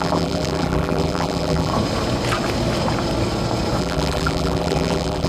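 Inside a Sotetsu Series 20000 electric train car standing at a station: a steady hum and hiss from the car's air conditioning and auxiliary equipment, with a few faint knocks, and no motor whine of the train moving off.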